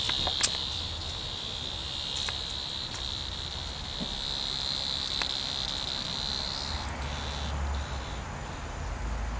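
Cicada buzzing, a steady high drone that cuts off about six and a half seconds in, followed by a shorter, fainter buzz; a few light clicks sound over it.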